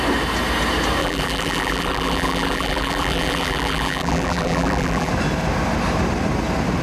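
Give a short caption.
Norfolk Southern GE ES44DC diesel locomotives rolling slowly past at close range.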